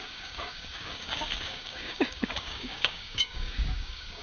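A dog running and scrabbling across soft, muddy ground: scuffs and a few sharp clicks, with a few short hen calls about halfway through.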